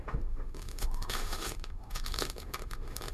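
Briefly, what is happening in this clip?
Foil wrappers of Panini Prizm retail basketball card packs being torn open and crinkled by hand, in irregular bursts.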